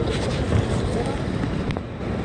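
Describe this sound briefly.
Crowd hubbub and footsteps in a busy railway station concourse.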